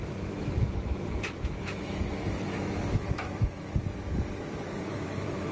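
A steady low mechanical hum under an even background noise, with a few light clicks.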